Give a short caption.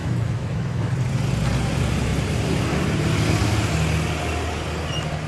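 Road traffic: a motor vehicle engine running steadily close by.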